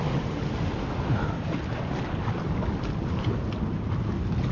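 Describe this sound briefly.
Wind buffeting the microphone on a boat at sea.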